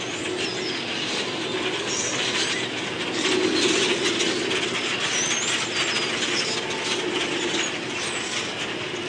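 Shallow stream water running and rippling steadily over stones, swelling slightly about three seconds in, with short high bird chirps now and then in the first part.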